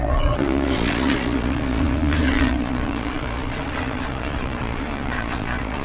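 Heavy diesel truck engine running steadily with a low hum, with faint scrapes of hand tools working through wet concrete.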